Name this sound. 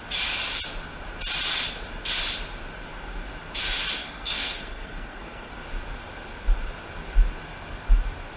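spray gun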